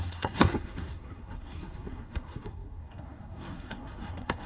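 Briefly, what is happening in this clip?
Hands handling a convertible car seat's fabric cover and plastic shell around the seatbelt path: scattered light clicks and rustles.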